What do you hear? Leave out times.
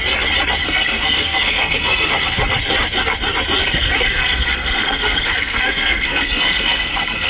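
Round axe-sharpening stone (an axe puck), wetted with water, scrubbed rapidly against the steel bit of an axe head: a continuous rasping grind.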